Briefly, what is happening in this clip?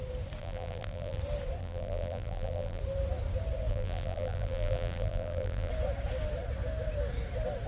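A dense, continuous chorus of short, arching animal calls, over a low rumble. A thin high tone keeps breaking off and starting again.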